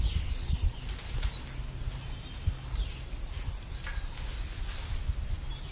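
Outdoor ambience: wind buffeting the microphone as an uneven low rumble, with a few faint chirps and a steady high-pitched hum that stops near the end.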